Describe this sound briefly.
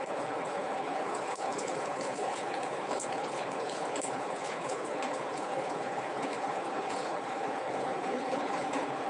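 Steady whir of the air blower driving a brick forge's fire.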